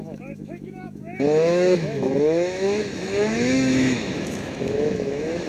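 Snowmobile engine opening up sharply about a second in, its pitch rising and falling as the throttle is worked to pull away through deep snow, then settling lower.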